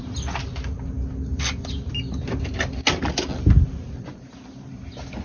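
A door being opened and shut, with scattered clicks and knocks over a steady low hum and one heavy thump a little over halfway through.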